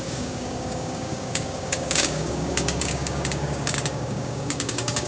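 Inside a moving double-decker bus, heard from the upper deck: a steady low engine and drivetrain drone with a faint humming tone, under repeated sharp rattles and clicks from the bodywork and fittings, thickest a little after two seconds in and again near the end.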